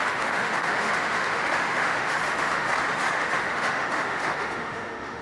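Applause from a ceremony audience, many hands clapping steadily, dying away near the end.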